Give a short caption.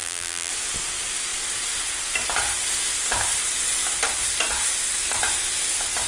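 Chopped onions and freshly added sliced garlic frying in oil in a nonstick pan with a steady sizzle.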